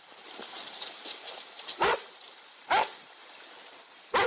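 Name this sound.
dog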